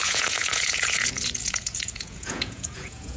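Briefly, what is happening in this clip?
Spices and bay leaves frying in hot oil in an aluminium kadai.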